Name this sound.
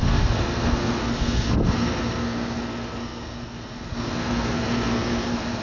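dog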